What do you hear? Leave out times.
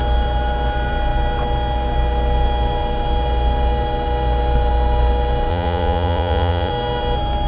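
Canon Selphy CP1300 dye-sublimation photo printer printing.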